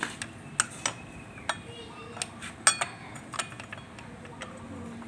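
Irregular sharp metallic clicks and clinks of brake pads, pad pin and tools being handled at a motorcycle's rear brake caliper, about a dozen strokes, the loudest about three seconds in.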